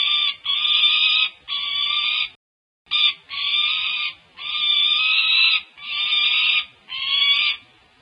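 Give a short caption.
Peregrine falcon chick's food-begging wail.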